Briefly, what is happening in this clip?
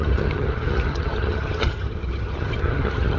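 Steady wind rumble on the microphone of a camera riding low on the sea, with choppy water sloshing around the board.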